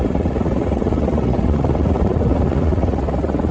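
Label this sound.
aircraft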